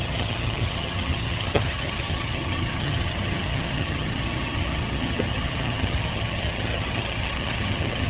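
A road vehicle's engine idling with a steady low rumble, and one sharp click about a second in.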